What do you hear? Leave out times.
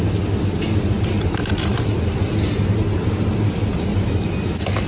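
Steady low rumble of supermarket background noise.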